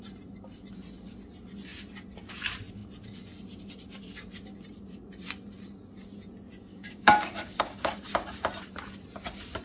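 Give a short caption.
Cloth rag rubbing polish off a metal headlight reflector housing, with clinks and scrapes as the metal part is handled on the bench.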